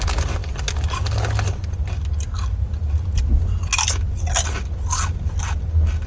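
A person biting and chewing crunchy baked pizza-flavoured square crisps, with irregular crunches and the sharpest one about four seconds in.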